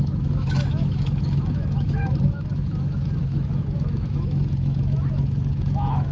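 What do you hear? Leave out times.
Portable fire pump's engine idling steadily.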